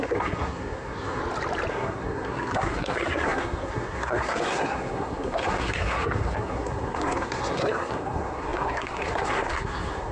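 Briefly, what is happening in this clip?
Shallow seawater sloshing and splashing in irregular bursts, with wind on the microphone.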